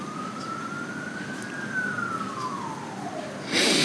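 A faint siren wailing in the background: one slow tone rising to a peak about one and a half seconds in, falling, then jumping back up and starting to rise again near the end. A short burst of noise comes just before the end.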